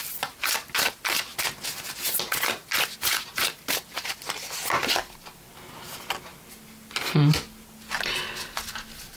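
A tarot deck being shuffled by hand, overhand: quick rapid card flicks for about five seconds, then softer handling as a card is drawn from the deck. There is one brief louder sound about seven seconds in.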